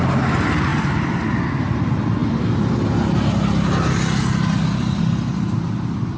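Steady rumble of motor-vehicle traffic, swelling about three to four seconds in as if a vehicle passes, then easing.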